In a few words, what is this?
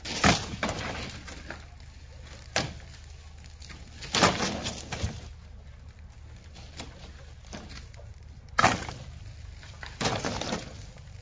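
bamboo poles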